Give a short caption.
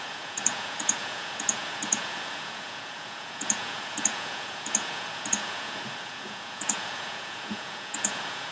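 Computer mouse clicks: about a dozen single clicks at irregular intervals, some in quick pairs, over a steady background hiss.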